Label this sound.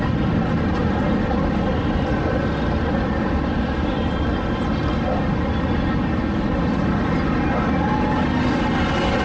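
engine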